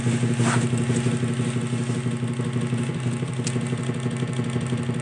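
A steady low mechanical hum, like a small motor running without change.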